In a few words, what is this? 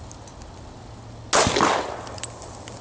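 handgun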